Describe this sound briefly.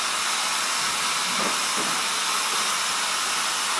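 1918 Henschel 0-4-0 narrow-gauge tank steam locomotive hissing steam steadily.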